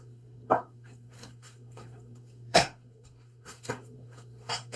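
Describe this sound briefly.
Someone moving about a kitchen and handling things.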